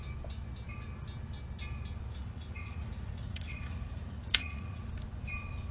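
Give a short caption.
Diesel passenger train approaching a station platform, its engine rumbling low and steady.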